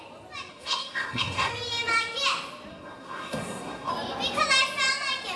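Children's high-pitched voices calling out in several short phrases, with short gaps between them.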